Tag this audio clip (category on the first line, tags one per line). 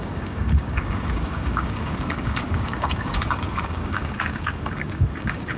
Sound effects > Vehicles
idle-speed
studded-tyres
asphalt
car
winter